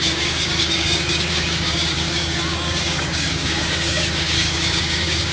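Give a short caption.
SAME 100.6 tractor engine running steadily under ploughing load, with a high squealing noise over the steady drone.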